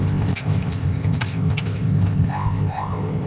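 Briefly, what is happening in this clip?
An engine running steadily with a low, even hum, with scattered clicks and scrapes from a metal spatula working bread on a flat griddle.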